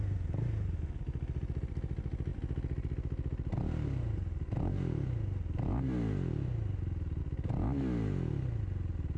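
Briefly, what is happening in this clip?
Husqvarna Vitpilen 401's single-cylinder four-stroke engine on the move, its pitch climbing through each gear and dropping back at every shift.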